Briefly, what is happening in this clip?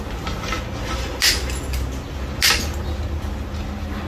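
Wire cutters snipping and pulling insulated wires off a small electrical switch: scattered sharp clicks and small metallic clinks.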